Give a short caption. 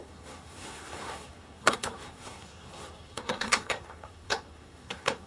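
Irregular sharp metallic clicks and taps of hand tools and parts being handled on a Yamaha YBR 125 motorcycle engine under reassembly.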